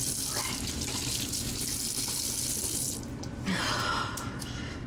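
Faucet running water into a sink for about three seconds, then shut off abruptly.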